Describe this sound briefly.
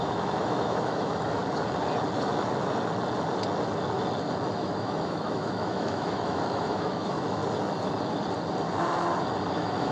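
Steady wind, tyre and engine noise of a Dodge police patrol car driving flat out at about 115 to 122 mph, heard inside the cabin.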